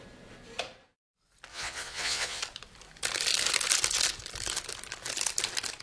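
A single click, then after a brief silence a plastic snack-chip bag crinkling in irregular bursts as it is handled and opened.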